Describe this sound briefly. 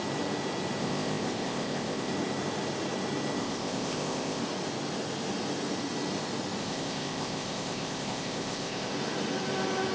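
Okuma GI-20 CNC grinder running.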